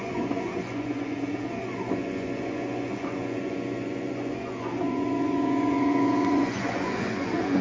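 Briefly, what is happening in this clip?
Monoprice Select Plus 3D printer printing: its stepper motors whine in shifting tones that glide up and down in pitch as the print head moves, over the steady whir of the cooling fan.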